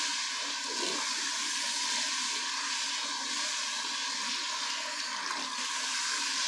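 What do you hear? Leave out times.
Handheld shower sprayer running steadily, water spraying onto wet hair and splashing into a salon shampoo basin as the hair is rinsed.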